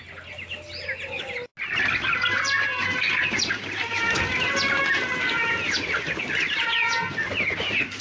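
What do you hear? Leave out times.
A flock of desi (native) chicken pullets clucking and chirping, many birds calling over one another.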